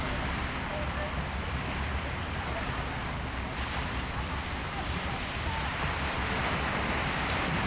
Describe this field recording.
At the beach, Sound of the waves, Zoom H2n MS+XY